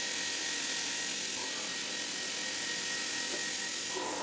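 CNC mill drilling the centre holes in brass cam nuts, heard as a loud, steady hiss with a faint high tone, no change in pitch or rhythm.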